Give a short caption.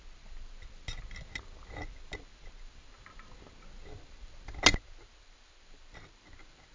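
Underwater sound picked up through a dive camera housing: scattered small clicks and knocks over a low rumble.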